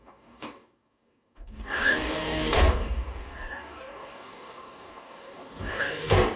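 DeWalt 18-gauge cordless nailer driving nails into wooden door trim: two sharp shots about three and a half seconds apart, each preceded by a short whir of the tool's motor, with a steady hum between them.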